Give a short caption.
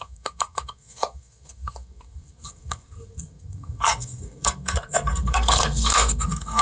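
Hard plastic clicks and clacks of a cordless-tool battery pack's case and cell block being handled and fitted back together.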